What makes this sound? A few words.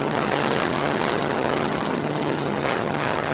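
wind noise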